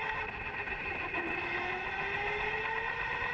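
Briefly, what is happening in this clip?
Electric go-kart's motor whining, its pitch rising as the kart accelerates and falling as it slows for corners, over and over, with a steady rushing noise underneath.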